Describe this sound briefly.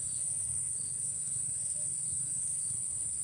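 Steady high-pitched insect drone, with short bird chirps scattered through it over a low background rumble.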